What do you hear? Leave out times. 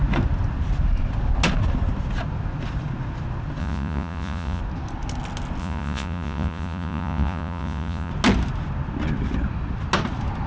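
A few sharp clicks and knocks from a screwdriver and hands against the plastic engine under-cover and fender liner as they are tucked in and screwed up, over a steady low rumble.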